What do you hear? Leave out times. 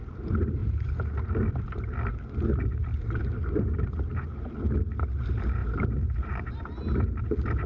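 Wind buffeting the microphone and water rushing along a rowing boat's hull.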